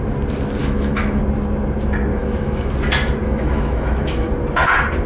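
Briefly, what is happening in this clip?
A PATH train runs with a steady low rumble and a faint motor hum.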